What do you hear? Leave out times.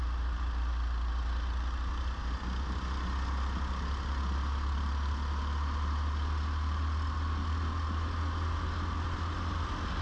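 Go-kart running at racing speed, heard onboard: a steady motor drone whose pitch rises and falls gently with speed, over a heavy low rumble from wind buffeting on the camera microphone.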